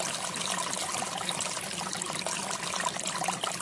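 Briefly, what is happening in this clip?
Steady trickling, running water that keeps on unchanged, with fine splashy ticks.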